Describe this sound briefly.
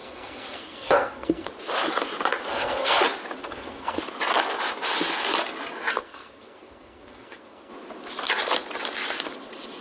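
Crinkling and rustling of a cookie box and a plastic-wrapped green tea langue de chat cookie being handled and opened, in two bouts of irregular crackling.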